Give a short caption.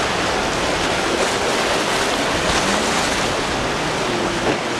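Steady rush of surf and wind at a rough inlet, with boats' outboard motors running beneath it.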